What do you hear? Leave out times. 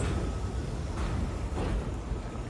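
R68 subway train pulling into an elevated station: a low rumble with sharp clicks of wheels over rail joints. The clicks come further apart and the sound fades as the train slows to a stop.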